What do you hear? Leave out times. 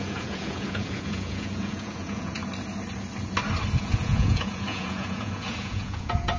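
Food frying in hot oil in a pan on a small gas burner.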